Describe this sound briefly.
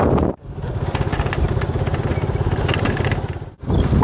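Motorcycle engine running while riding.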